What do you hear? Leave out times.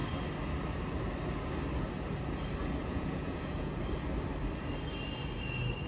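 Electric double-deck suburban train pulling away along the tracks, a steady rumble.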